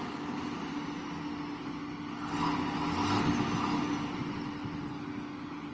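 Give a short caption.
Heavy diesel engines of a stuck Tata tipper truck and a JCB excavator running.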